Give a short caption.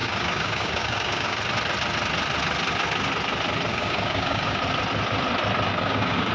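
Engine of a machine van running steadily.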